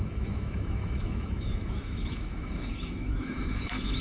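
Outdoor wetland ambience: a steady low rumble with a few faint chirps, and a single sharp click near the end.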